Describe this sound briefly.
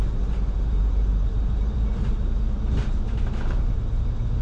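Cabin noise inside a New World First Bus double-decker under way: a steady engine hum over heavy road rumble.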